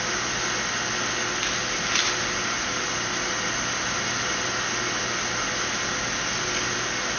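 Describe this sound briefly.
Victor oxy-acetylene cutting torch with a 00 tip hissing steadily on a neutral flame as it preheats the edge of quarter-inch steel plate, with a few faint pops.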